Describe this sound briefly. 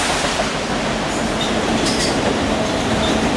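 A freight train of autorack cars passing close by: a steady rumble and rattle of steel wheels on the rails, with a faint wheel squeal that comes and goes.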